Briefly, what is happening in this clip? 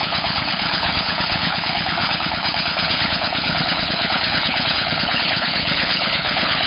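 Engine of a homemade stump-pulling machine running steadily, with an even, rapid firing rhythm.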